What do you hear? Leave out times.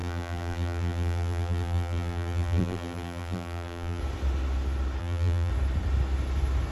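Diesel engines of a large dual-wheeled tractor and a wheel loader running steadily under load as they drive over and pack down a silage clamp.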